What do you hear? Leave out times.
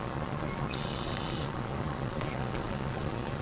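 Steady hum of road traffic from nearby streets.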